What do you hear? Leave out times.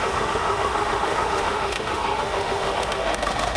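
Caterpillar D7 crawler bulldozer's diesel engine running steadily, newly revived after standing idle.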